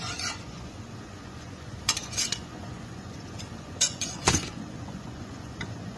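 A metal spoon clinking and scraping against a ceramic plate and the rim of a metal wok in short clusters of sharp clicks, about two seconds apart, while fried eggs are pushed off the plate into the broth.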